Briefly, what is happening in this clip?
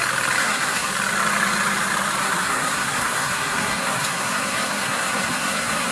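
Mercedes-AMG GT S's twin-turbo V8 revving in three or four rising and falling pulls as the car drives off.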